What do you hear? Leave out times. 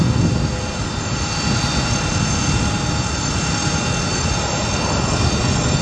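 Terex TL38P bucket truck running with its boom being operated: a steady engine drone with a thin, steady high whine over it, typical of the truck-driven hydraulic pump working the boom.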